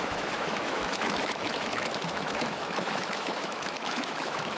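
Mountain stream running over rocks and small cascades: a steady rush of splashing water.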